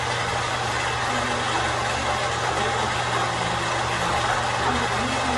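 Electric sewing machine starting up and running at a steady speed, stitching through two layers of flannel sheet.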